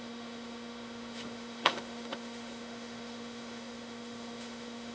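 Precise Super 60 high-speed electric grinder running at a steady speed with a steady low hum. A sharp click comes about two seconds in, then a fainter one.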